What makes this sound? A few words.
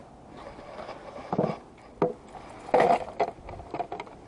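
fishing rods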